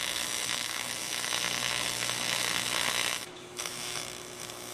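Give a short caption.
AC TIG welding arc on 1/8-inch aluminum diamond plate, fed by a Miller Syncrowave 250 transformer welder: a loud, steady crackling buzz through two tacks.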